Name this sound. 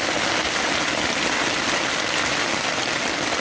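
rain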